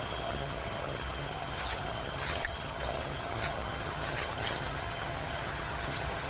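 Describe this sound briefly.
Steady, high-pitched drone of insects in tropical forest, unbroken throughout, with a few brief sharp clicks.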